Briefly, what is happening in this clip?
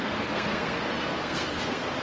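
Escalator running, with a steady mechanical hum and a fine rapid clatter from its moving steps.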